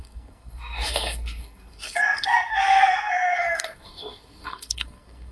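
A rooster crows once, one long drawn-out call that dips slightly at its end, from about two to three and a half seconds in. Before it comes a short noisy rush, and small clicks of eating are scattered throughout.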